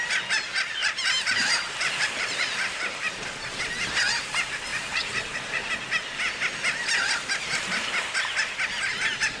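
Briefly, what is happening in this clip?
A dense, continuous chorus of laughing gulls calling, many rising-and-falling calls overlapping without a break.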